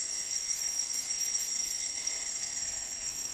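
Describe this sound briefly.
Bardons & Oliver automatic tube cut-off lathe machining a 4-inch stainless steel tube with a thick 0.350-inch wall.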